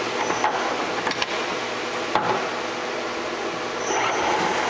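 A 1992 Shizuoka B-15V 50-taper CNC vertical machining center milling metal: a steady, rough cutting noise with a few sharp clicks. About four seconds in it gets louder and a steady whine comes in.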